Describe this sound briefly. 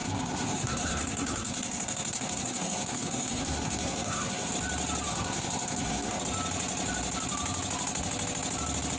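Fishing boat's inboard engine running steadily, a fast, even knocking chug with a low hum under it.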